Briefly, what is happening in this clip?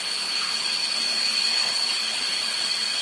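Bridgeport Torq-Cut TC4G CNC mill's spindle running at 2500 RPM with a steady high whine over a hiss.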